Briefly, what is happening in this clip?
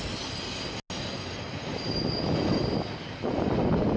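Diesel freight train passing.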